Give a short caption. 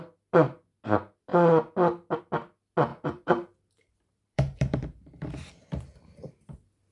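Trumpet played by a beginner.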